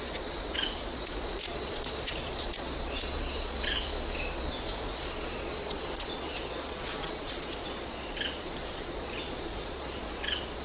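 Tropical rainforest ambience: a steady high-pitched insect drone, with short falling chirps here and there. A quick run of about eight sharp clicks comes between one and three seconds in.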